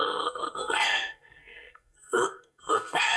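A man's non-word throaty vocal sound, drawn out for about a second and a half, then two short vocal bursts near the end.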